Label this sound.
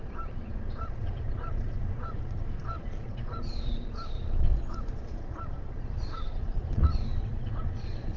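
bird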